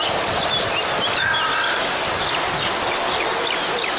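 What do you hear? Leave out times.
Bumblebees and honeybees buzzing steadily while foraging on flowering phacelia.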